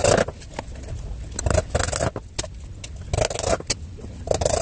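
Hammer striking nails into plywood panels, a quick run of blows, then irregular knocks and rubbing of wood as the plywood box is handled.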